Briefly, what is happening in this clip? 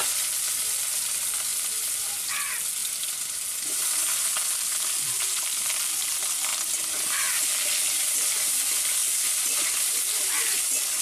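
Cut potato and pointed gourd (potol) pieces frying in a metal bowl over a wood fire, giving a loud, steady sizzle, with a few faint clicks as more pieces are dropped in.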